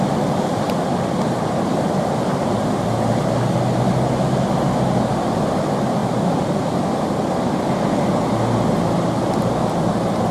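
Whitewater rushing and churning through a slalom course below a weir, a steady unbroken roar of foaming water.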